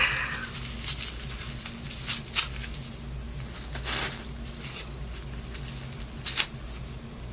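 Paper wrapping and tissue paper being torn and rustled by hand, in short scattered bursts, over a steady low hum.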